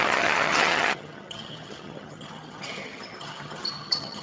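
Table tennis ball striking bat and table: a few sharp, ringing pings close together near the end. Before them, a wash of crowd noise and voices in the hall cuts off about a second in.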